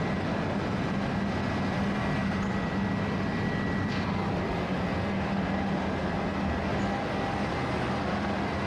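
Steady mechanical rushing noise of workshop machinery, with a constant low hum and a faint high whine. There is a short tap about three and a half seconds in.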